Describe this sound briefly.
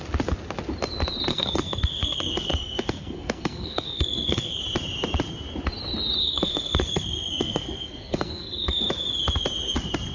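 Fireworks display: a dense, unbroken barrage of aerial shell bursts, rapid bangs following close on one another.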